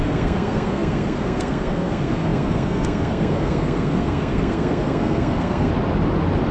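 Steady rain falling, an even rushing hiss with a couple of faint sharper drop ticks about one and a half and two and a half seconds in.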